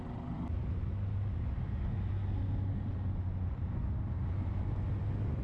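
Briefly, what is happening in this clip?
Honda Monkey 125's small air-cooled single-cylinder four-stroke engine running steadily under way, a low drone heard from on the bike.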